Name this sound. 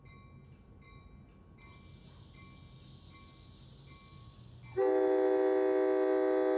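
train horn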